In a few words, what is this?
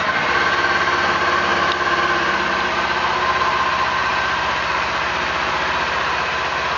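motorcycle engine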